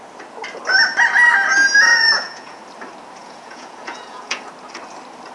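A rooster crows once, about half a second in, one segmented call lasting about a second and a half. Faint short clucks and chirps come from the flock around it.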